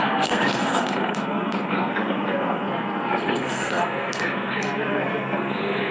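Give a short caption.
Bhatura deep-frying in hot oil in a kadai: a steady sizzle with scattered crackles and pops.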